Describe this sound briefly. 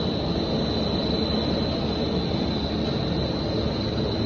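PP strap extrusion line running.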